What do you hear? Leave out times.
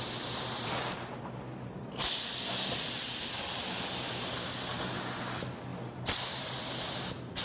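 HVLP gravity-feed spray gun spraying silver metallic base coat.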